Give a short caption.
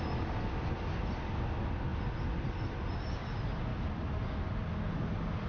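Riding noise heard from the back of a motorcycle taxi: the motorcycle's engine running steadily under a dense, even rush of road and wind noise, with surrounding city traffic of cars and buses.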